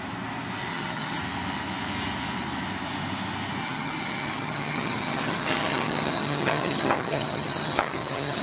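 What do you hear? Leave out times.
Kitchen clatter.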